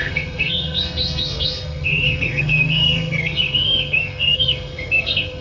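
Caged hwamei (wambi) singing: a run of quick rising whistled notes, then a long rapid warble that wavers up and down, breaking off about half a second before the end.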